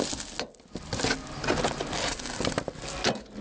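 Plastic interior trim being handled and worked loose from a car's ceiling, most likely the overhead map-light console: rustling and scraping with sharp clicks about half a second in and again a little past three seconds.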